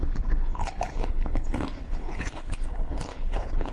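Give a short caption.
Close-up crunching and chewing of frozen chocolate bars: many sharp cracks as the hard chocolate breaks between the teeth, with chewing in between.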